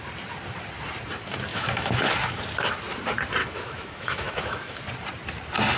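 Two young dogs play-fighting on a dirt floor: scuffling paws and mouthing, with scattered sharp clicks and brief louder bursts about one and a half seconds in and again near the end.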